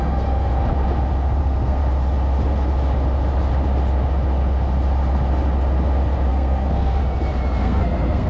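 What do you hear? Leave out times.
Freight train running along the track, heard from on board.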